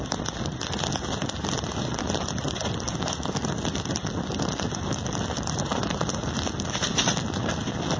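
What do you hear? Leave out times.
Wind rushing over the microphone from a moving passenger train, with the train's running noise underneath: a steady, loud rush full of fine crackling.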